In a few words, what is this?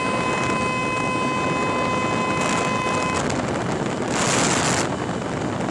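motorcycle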